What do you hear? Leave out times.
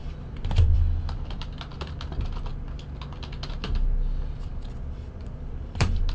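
Typing on a computer keyboard.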